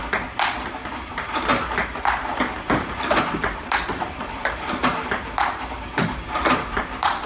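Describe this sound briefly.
Table tennis drill with an iPong Pro ball-feeding robot.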